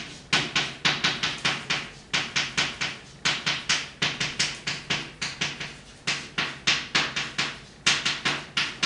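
Chalk writing on a blackboard: a quick run of sharp taps and short scrapes as each stroke is laid down, about three or four a second, in groups with brief pauses between them.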